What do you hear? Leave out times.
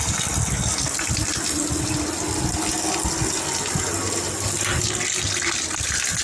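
Backwash water from a sand filter gushing out of a hose onto the ground.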